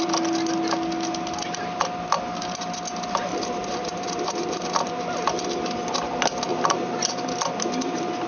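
Light, irregular metal clicks and taps as a golf cart's differential carrier and ring gear are worked by hand into the rear axle housing, over a faint steady hum.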